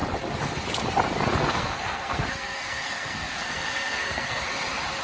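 City street traffic running by, with wind buffeting the microphone; the buffeting is heavier in the first couple of seconds, then settles to a steadier traffic noise.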